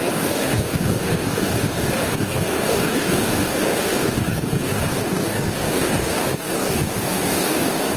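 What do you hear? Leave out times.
Steady rush of a fast-flowing shallow river running over rocks, with wind buffeting the microphone.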